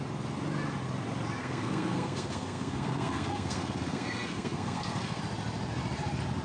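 Steady low engine drone of a motor vehicle running, with a few faint short high chirps above it.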